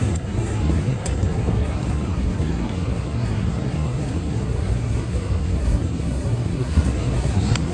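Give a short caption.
Steady outdoor background noise, an even roar heaviest in the low end.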